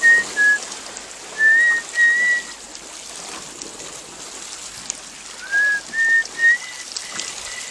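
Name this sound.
whistling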